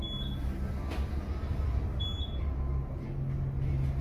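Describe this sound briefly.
Otis Gen2 gearless belt-drive traction elevator car running, heard from inside the cab.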